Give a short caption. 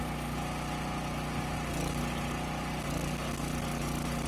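Miller engine-driven welder-generator running steadily.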